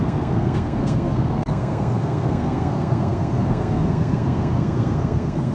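Steady cabin noise of a Boeing 787-9 airliner in flight: the even, low rush of engines and airflow heard from inside the cabin, with a momentary dropout about one and a half seconds in.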